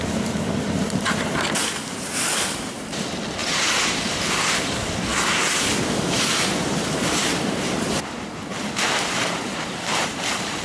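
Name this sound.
leaf raking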